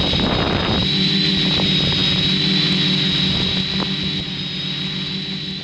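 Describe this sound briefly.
Quadcopter motors and propellers heard from a camera mounted on the drone in flight.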